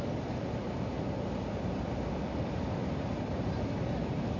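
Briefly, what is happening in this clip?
A car driving through floodwater: a steady low rumble of engine and water, with no distinct splashes.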